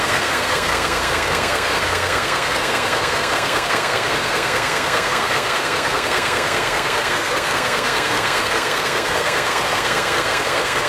Traffic Sound, Sound from the Factory
Zoom H4n +Rode NT4
New Taipei City, Taiwan, 19 December 2011